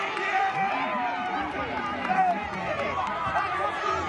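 A group of boys' voices shouting and talking over one another in excited celebration, a jumble of overlapping voices with no single speaker standing out.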